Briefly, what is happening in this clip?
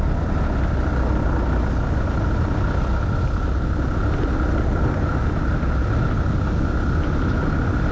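A car driving slowly: a steady low drone of engine and road noise, with a constant hum running through it.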